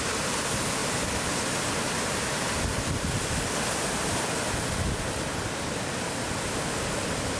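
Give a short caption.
Ocean surf breaking and washing around shoreline rocks: a continuous rush of whitewater that swells and eases as waves come in, with wind buffeting the microphone in low gusts.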